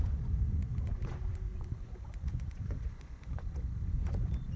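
Wind buffeting the microphone, an uneven low rumble, with scattered small clicks and knocks.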